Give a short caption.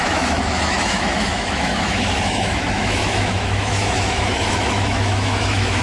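Steady road traffic: a low engine rumble under an even hiss.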